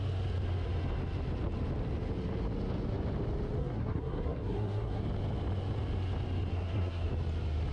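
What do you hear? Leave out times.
Motorcycle engine running while riding, heard close up from a bike-mounted camera. The engine note holds steady.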